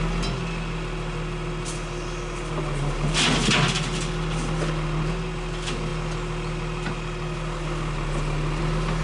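Crane truck's engine running steadily, driving its loader crane's hydraulics. About three seconds in there is a short, loud burst of cracking noise, with a few single clicks at other moments, as the crane's grab tears at a hedge.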